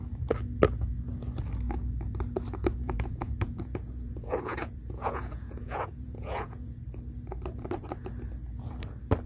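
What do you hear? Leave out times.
Fingernails tapping and scratching on a cardboard Band-Aid box: scattered sharp taps.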